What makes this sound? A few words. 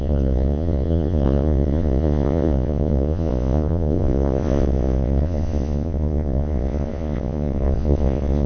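wind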